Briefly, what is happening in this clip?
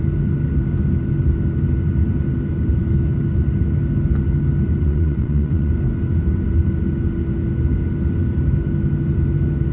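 Airliner cabin noise on the ground, with the jet engines running at low power: a steady rumble under a constant whine that neither rises nor falls.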